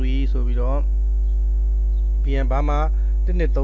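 Steady low electrical mains hum in the recording, with a man's voice speaking briefly at the start and again in the second half.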